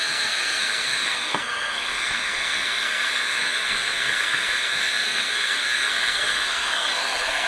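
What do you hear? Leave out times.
Handheld electric heat gun blowing steadily, heating vinyl wrap film so it can be tucked around window trim; its hiss wavers in tone as the gun is moved about.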